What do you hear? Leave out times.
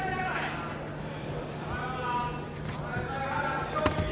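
Shouts and calls from the hall.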